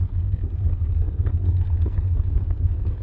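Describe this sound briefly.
Off-road vehicle driving along a rough dirt track: a steady, loud low rumble of engine and tyres, with scattered knocks and rattles as it goes over bumps.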